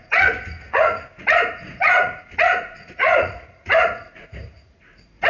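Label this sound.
dog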